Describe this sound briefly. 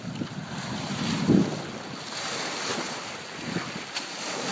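Wind buffeting the microphone and water rushing and splashing along the hull of a Mirage 24 sailboat heeled under full sail, with a few sharp knocks.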